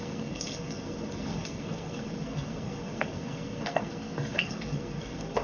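Wooden spatula stirring chunks of meat in water in a large stone-coated pot: soft wet squelching with a few scattered light knocks, over a faint steady hum.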